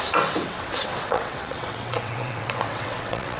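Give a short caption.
Irregular clicks and knocks of a screwdriver and hands working on the screws and cover over a GY6 go-kart engine, metal tool tapping on hard plastic and the frame.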